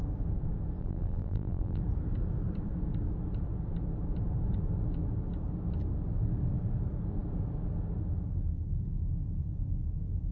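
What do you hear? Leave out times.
In-cabin sound of a Volvo XC90 D5's four-cylinder twin-turbo diesel accelerating.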